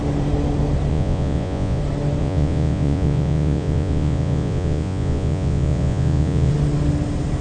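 Steady low mechanical hum at a constant pitch, with no change in level.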